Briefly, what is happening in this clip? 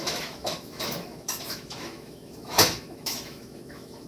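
Irregular clinks and knocks of a bowl and dishes as seasoned catfish pieces are mixed by hand, over a steady hum.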